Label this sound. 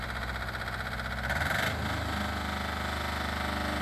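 pressure washer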